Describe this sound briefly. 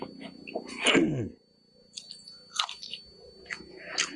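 A man chewing a mouthful of food, with wet smacks and clicks from his mouth.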